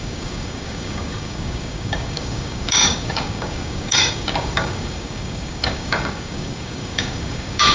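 Sharp metallic clinks of a wrench on a tractor distributor's hold-down clamp, about eight irregularly spaced clicks with a short ring, starting about two and a half seconds in.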